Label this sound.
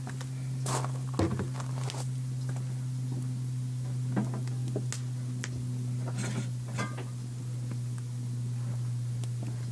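hum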